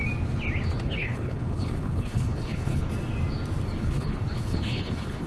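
Small birds chirping over a steady low outdoor background rumble, with a quick run of short chirps about half a second in.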